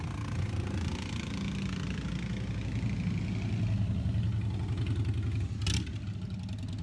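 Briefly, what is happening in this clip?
Slow city street traffic: cars idling and creeping past.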